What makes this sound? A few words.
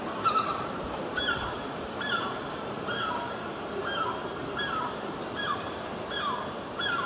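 gull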